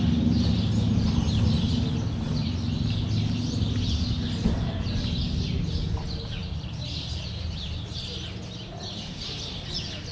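Many small birds chirping continuously, with a low steady hum underneath that fades away about halfway through.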